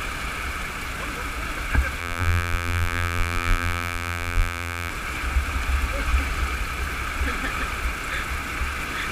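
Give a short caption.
Steady rush of river water over rocks, with wind buffeting the microphone in uneven gusts.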